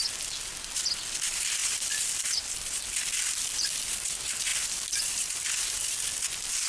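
A lump of dry sand-and-cement mix crunching and crumbling in bare hands, with grit and dust pouring and pattering onto gritty ground in a run of uneven crackly crunches.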